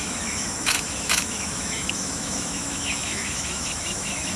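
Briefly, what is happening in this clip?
Outdoor wildlife ambience: a steady, high-pitched drone of insects with scattered short bird calls. A handful of sharp clicks stand out through it.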